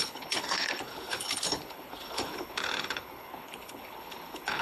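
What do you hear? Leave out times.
Wheeled metal cage cart loaded with cardboard boxes rattling and clattering as it is pushed along, a quick run of clicks and knocks.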